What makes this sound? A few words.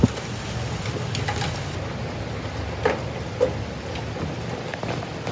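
rain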